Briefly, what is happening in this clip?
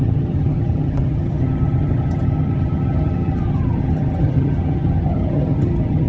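Cabin noise of an Airbus A350-900 climbing after takeoff: a loud, steady low rumble from its Rolls-Royce Trent XWB engines and the airflow.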